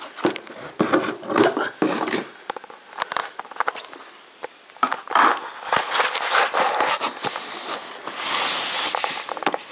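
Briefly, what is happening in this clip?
Boxed window blinds being unpacked: heavy scissors snipping through plastic packing straps, with cardboard scraping and plastic wrap crinkling in irregular bursts of clicks and rustles.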